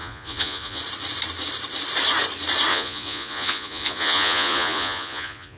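Soft rustling with scattered light taps and clicks as a kitten paws at a smartphone screen held in a person's hands. A faint low hum sits under it.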